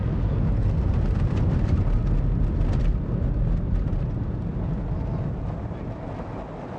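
Car driving on a gravel road, heard from inside the cabin: a steady loud rumble of tyres and body over the gravel with scattered clicks, easing slightly near the end.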